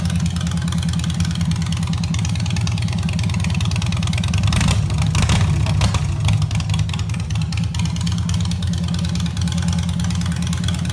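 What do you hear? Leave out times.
A V-twin motorcycle engine with a two-into-one exhaust idling steadily.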